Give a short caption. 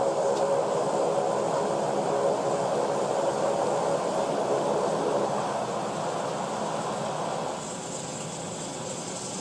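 A Cessna 208 Caravan's Pratt & Whitney PT6A turboprop engine and propeller droning steadily, heard from inside the cabin as the plane rolls out and taxis after landing.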